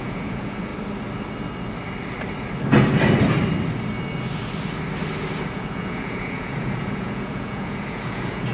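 Freight train's hopper cars rolling past on the rails, a steady rumble of wheels on track, with a sudden louder clank about three seconds in and a smaller swell near the end.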